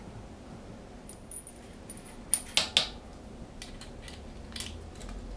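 Small metal objects clinking as they are handled: a few light clicks, then three sharp metallic clinks about halfway through with a brief ring, followed by softer clicks.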